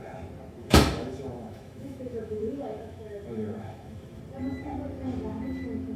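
A built-in microwave oven door shut with a single sharp clunk about a second in. Two faint short beeps follow near the end.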